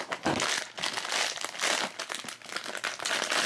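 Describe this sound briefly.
Silver foil blind-bag wrapper crinkling and crackling as hands handle and open it, a dense run of irregular crackles.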